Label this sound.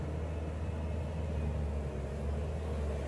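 track loader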